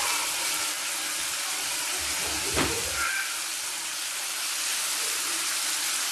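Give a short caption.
Chicken breast pieces frying in oil in a nonstick pan, a steady sizzle.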